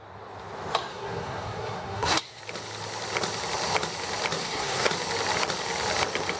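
A small ET1 model hit-and-miss gas engine running with a steady hum and faint, unevenly spaced ticks, while a hand handles its drive belt and flywheel. There is a click about a second in.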